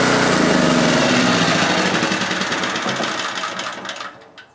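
Pro Force portable generator's small gasoline engine being switched off: it runs steadily for about half a second, then cuts out and winds down, fading away over about four seconds until it stops.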